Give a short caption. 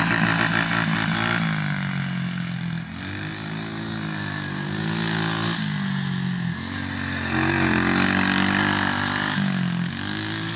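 Small pit bike's single-cylinder engine revving up and down over and over as it rides, louder and quieter as it comes near and goes away.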